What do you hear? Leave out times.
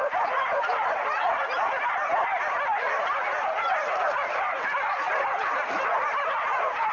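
A pack of village hunting dogs yelping and baying together in a dense, unbroken chorus of many overlapping voices.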